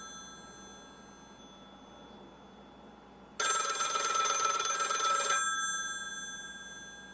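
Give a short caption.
Western Electric model 500 rotary telephone's bells ringing for an incoming call.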